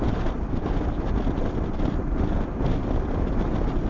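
Wind buffeting the camera's microphone on a Royal Enfield Himalayan motorcycle at highway speed, over a steady rush of engine and road noise.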